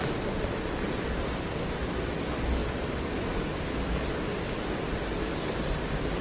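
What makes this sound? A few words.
ambient noise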